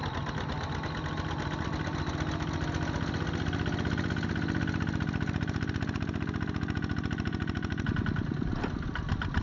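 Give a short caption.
Single-cylinder diesel engine of a two-wheel walking tractor running under load as it hauls a trailer of rice sacks through deep mud, with a rapid, even chugging.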